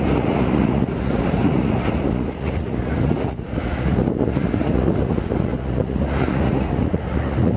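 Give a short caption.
Steady wind rush on a helmet-mounted camera's microphone from riding a mountain bike, loud and strongest in the low range, with no breaks.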